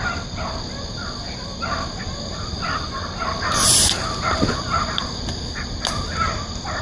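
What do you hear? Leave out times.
A pack of dogs barking faintly, many short barks in quick succession, over a steady whine of night insects.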